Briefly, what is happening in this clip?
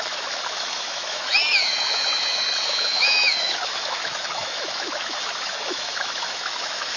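Pond water trickling steadily, with several short, high electric whines from a radio-controlled CAT excavator's motors as its boom, arm and turntable move, some of them rising and falling in pitch.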